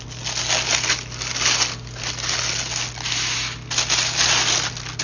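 Plastic packaging crinkling in irregular bursts as hands unwrap a camera body from a thin plastic bag and foam wrap.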